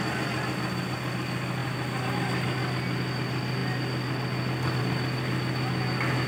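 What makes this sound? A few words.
boat engine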